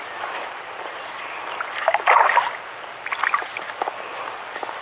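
A hooked bass thrashing and splashing at the water surface while it is played in on the rod, loudest about halfway through, with smaller splashes after. A steady, pulsing high insect buzz runs underneath.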